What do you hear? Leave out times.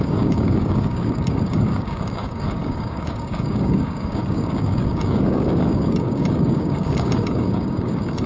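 Wind rushing over the microphone of a handlebar-mounted GoPro Hero 2 on a moving bicycle.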